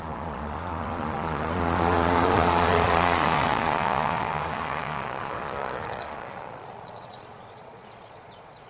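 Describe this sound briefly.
Garden birdsong: a pigeon's cooing phrases repeat low in the background with faint chirps of small birds.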